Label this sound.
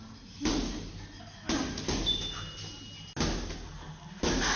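medicine ball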